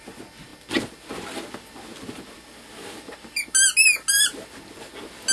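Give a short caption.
Squeaky dog toy squeaking as a dog chews it: one squeak.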